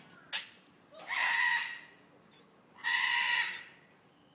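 Vulturine guineafowl calling: a short sharp note about half a second in, then two loud, harsh, rasping calls, each just under a second long, about a second and a half apart.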